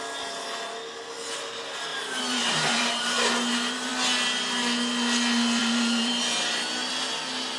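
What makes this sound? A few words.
circular saw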